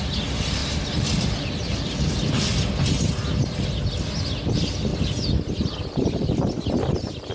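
Freight train's open wagons rolling past on the track, wheels clattering over the rails with irregular knocks and clanks.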